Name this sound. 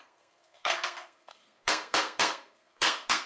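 hammer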